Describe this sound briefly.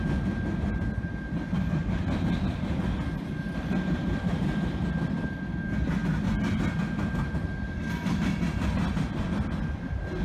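Freight train cars rolling past, their wheels clattering over the rail joints in a loud, steady rumble.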